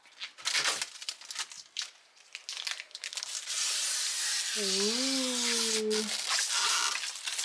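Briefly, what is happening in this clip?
Protective plastic film being peeled off a new refrigerator's glass shelf trim and crumpled in the hand: irregular crinkling and tearing crackles.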